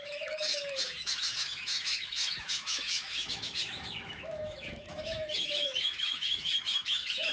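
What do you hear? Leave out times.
Canaries singing in long runs of rapid, high trills.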